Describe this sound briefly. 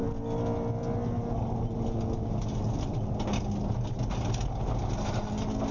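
Honda Civic rally car's engine running hard on a gravel road, heard inside the cabin, its pitch climbing and dropping back as it changes gear. Stones and gravel tick and clatter against the underbody over a steady road rumble.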